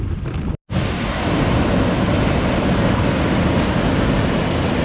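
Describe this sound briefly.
Small rocky waterfall: white water pouring over boulders with a steady rush.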